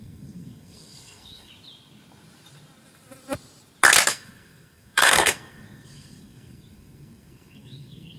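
Two sharp ritual hand claps (kashiwade) about a second apart, the Shinto clapping before a kami that closes a norito prayer offering.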